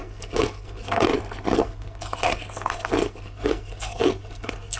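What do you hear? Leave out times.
Hard ice crunched and chewed between the teeth.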